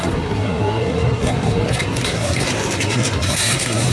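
Metal shopping trolley being dragged up out of canal water onto a concrete edge: water splashing and pouring off it, its frame clattering from about one and a half seconds in. A loud, steady low rumble runs underneath.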